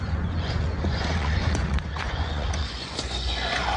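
1:18-scale four-wheel-drive electric RC buggy (PXTOYS 9306E) driving over rough asphalt: a steady motor and tyre noise over a low rumble, with a few sharp clicks.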